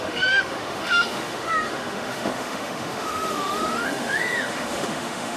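Choppy river water splashing and washing against a rocky shore in a steady rush. A few short, high, wavering cries sound over it: two close together about half a second in, and a longer rising-and-falling one about three and a half seconds in.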